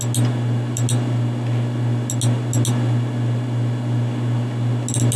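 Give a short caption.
Computer mouse button clicking.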